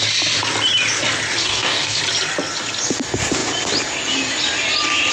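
Small birds chirping and twittering over a steady rural background hiss, with a few short clicks and knocks around the middle.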